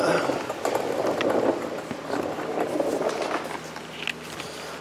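Rustling and scraping handling noise as a hand-held camera is moved out from under a raised car, with a few small clicks.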